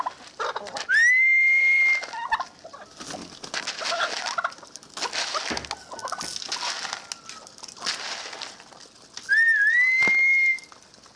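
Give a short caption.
Mixed poultry flock calling and scrambling.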